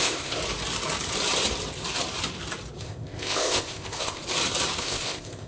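Plastic packing bag crinkling and rustling as a statue base panel is pulled out of its foam packing tray, in several swells, stopping shortly before the end.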